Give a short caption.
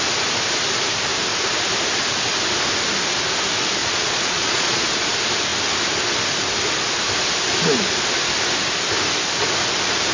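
A tall plunge waterfall: a steady, even rush of falling water.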